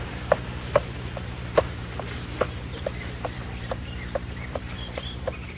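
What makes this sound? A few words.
footsteps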